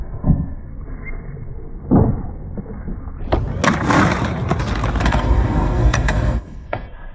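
Skateboard wheels rolling on concrete, with scattered sharp deck pops and clacks. The loudest impact comes about three and a half seconds in.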